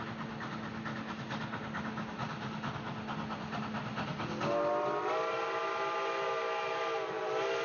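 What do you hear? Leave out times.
White Pass & Yukon Route steam locomotive No. 73, a 2-8-2 Mikado, working past with its train: steady exhaust and running noise that grows louder.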